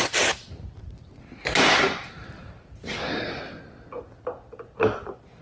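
Short hissing bursts from an aerosol can of white lithium grease being sprayed onto the exhaust expander, the strongest about two seconds in, followed by a few light clicks and knocks as the tool is handled.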